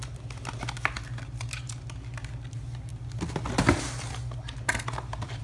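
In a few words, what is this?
packaging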